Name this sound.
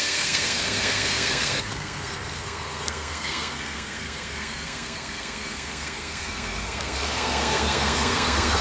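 toy train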